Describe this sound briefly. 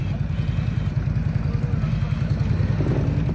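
ATV engine idling steadily, a low even rumble.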